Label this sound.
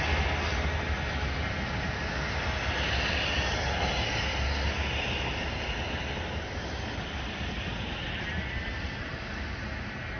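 road traffic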